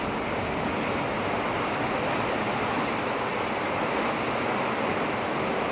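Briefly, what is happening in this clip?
Rough ocean surf breaking over the reef and rocks of a rocky shore, a steady rush of waves that swells slightly now and then.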